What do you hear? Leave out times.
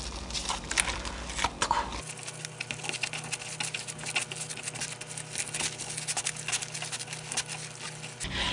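Hands rolling a kimbap on a wooden cutting board, the dried laver sheet rustling.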